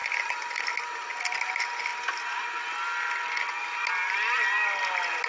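Small plastic clicks, taps and scraping as wiring and the control board are handled inside an opened Zojirushi water boiler, with a few sharper clicks standing out and scratchy rubbing of wire on plastic around the middle. A faint steady high tone sits underneath.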